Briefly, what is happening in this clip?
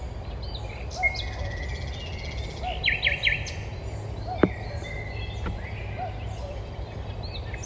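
Woodland songbirds singing.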